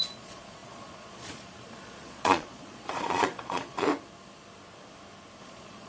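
Two short high beeps half a second apart from a Tchibo Cafissimo Mini capsule coffee machine, then a click and a brief clatter of a ceramic cup knocking against the machine's plastic cup tray as it is slid out and lifted.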